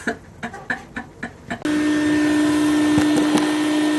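A few faint taps, then, about two seconds in, a small motor starts abruptly and runs on as a steady hum with one fixed tone.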